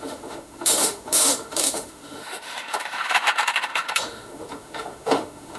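Plastic fairing panel and its fasteners being worked by hand with a Torx driver: sharp knocks and clicks, then a rapid run of ticking, about ten a second, from about two to three and a half seconds in.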